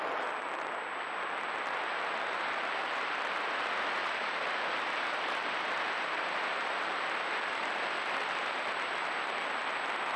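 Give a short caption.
Steady loud rush of airflow and propeller noise over the onboard camera microphone of a small fixed-wing UAV in flight.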